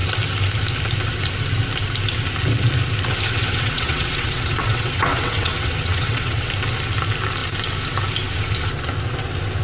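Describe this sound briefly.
Chopped onion frying in hot oil in a non-stick wok, sizzling steadily with a few light knocks.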